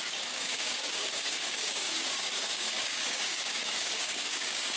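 Steady hiss of running water, unbroken and even.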